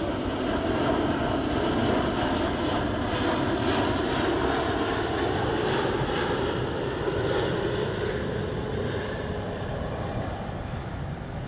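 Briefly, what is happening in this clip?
Boeing 777-300ER's twin GE90-115B turbofans on final approach, passing close by.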